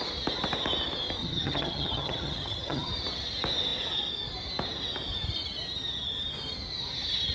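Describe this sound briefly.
Fireworks going off: a rapid, uneven string of sharp cracks and bangs.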